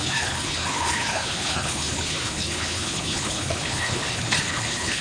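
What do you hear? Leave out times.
Water falling from a small waterfall spout and splashing steadily into a koi pond.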